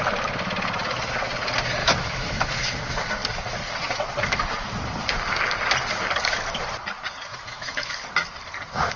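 Wind rushing on a head-mounted action camera's microphone, with scattered clicks and knocks of rope and fittings as a small sailing boat is moored alongside a wooden quay. The low wind rumble falls away about three-quarters of the way through, leaving the knocks clearer.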